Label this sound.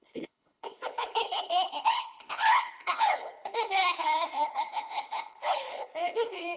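toddler laughter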